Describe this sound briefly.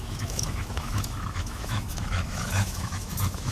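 A dog panting as it walks on a leash through grass, with many short, irregular rustles and clicks throughout.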